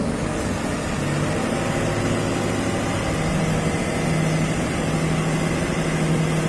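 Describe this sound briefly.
JCB 535-140 telehandler's diesel engine running, its speed rising and falling as the machine drives and manoeuvres.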